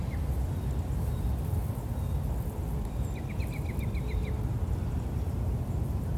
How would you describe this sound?
Soundscapes > Nature
Recorded backyard ambience using my iPhone 11, edited in Ableton. Birdsongs from Southern Central Ontario.